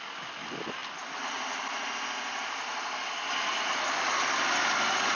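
A Ford box ambulance's engine and tyres on the road, growing steadily louder as it drives up and passes close by.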